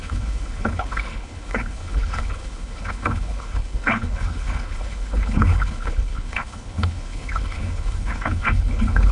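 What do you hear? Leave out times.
Kayak paddling: water dripping and splashing off the paddle blades in many small, irregular splashes, over a steady low rumble of wind on the microphone.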